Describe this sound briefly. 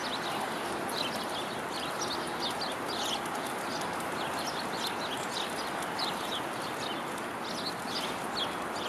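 Small songbirds chirping, many short high calls repeating irregularly throughout, over a steady rushing background noise.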